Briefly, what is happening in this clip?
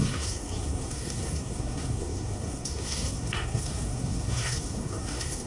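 A hand squishing and turning masala-coated raw chicken pieces in a steel plate: faint wet squelches with a few short, sharp clicks, over a steady low hum.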